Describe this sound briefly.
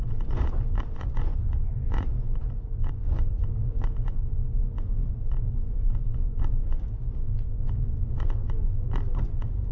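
Express coach under way, heard from inside the cabin: a steady, heavy low rumble of engine and road.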